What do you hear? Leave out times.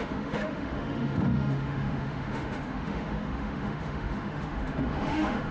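Steady background rumble with a few short knocks.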